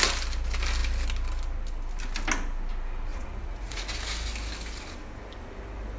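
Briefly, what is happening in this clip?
Dry corn vermicelli cakes crackling and crunching as they are handled and pushed into a pot of boiling water, with many sharp crackles.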